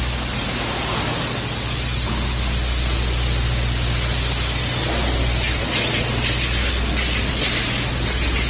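Spray foam gun hissing as closed-cell foam is sprayed, a steady hiss that grows brighter from about four seconds in, over a steady low hum.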